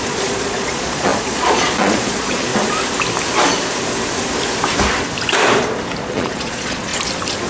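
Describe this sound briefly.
Water running steadily from a tap, with scattered knocks and clatters.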